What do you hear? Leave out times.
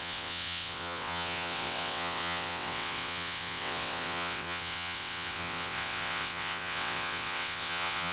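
Oxy-fuel cutting torch hissing steadily as it burns through steel plate.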